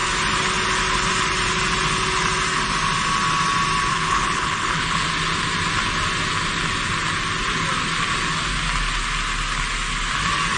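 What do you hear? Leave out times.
Heavy rain falling as a steady, even hiss.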